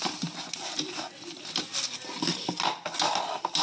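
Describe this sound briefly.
Scattered light clicks, taps and rustles of small objects being handled on a table.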